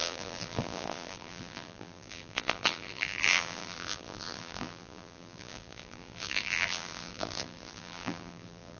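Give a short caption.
Pages of a paperback colouring book being turned one after another and pressed flat by hand.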